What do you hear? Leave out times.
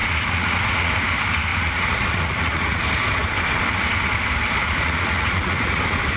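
Freefall wind rushing over a camera microphone, a loud steady rush with a constant hiss and low buffeting.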